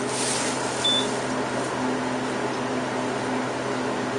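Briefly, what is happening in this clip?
Traction service elevator car travelling up: a steady hum made of several low droning tones.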